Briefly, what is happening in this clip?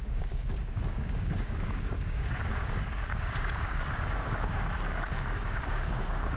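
Wind buffeting the microphone of a camera on a moving mountain bike, over a steady low rumble of tyres on a dirt singletrack, with small knocks and rattles from the trail.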